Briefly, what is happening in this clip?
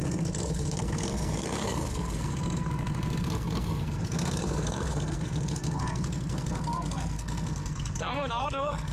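Snorkeled ATV engine running steadily under load as the machine churns through deep mud and water.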